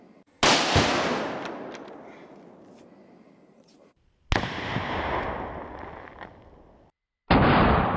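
Tannerite binary exploding targets detonating when hit by rifle fire: a series of sharp booms, each followed by a long rolling echo that fades slowly. The booms fall about three seconds apart, with a further blast about a second after the last one.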